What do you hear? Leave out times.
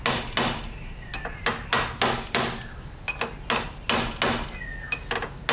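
Hammer blows on a steel drift, driving a tapered roller bearing onto a Jaguar E-type rear hub.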